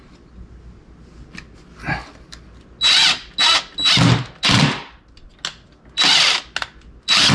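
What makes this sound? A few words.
cordless drill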